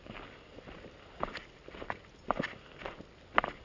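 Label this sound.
footsteps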